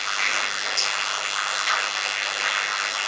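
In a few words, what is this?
room tone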